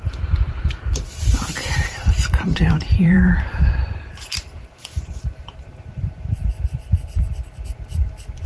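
Colored pencil shading on paper: short, quick scratching strokes repeated through the second half. Earlier, the sheet is handled and shifted, with a brief muffled voice-like murmur about one and a half to three and a half seconds in.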